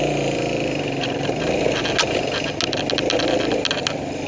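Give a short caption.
Suzuki DR350's single-cylinder four-stroke engine running while riding a rough dirt trail, its note wavering up and down with the throttle. A scatter of sharp clacks and knocks from the bike going over rough ground.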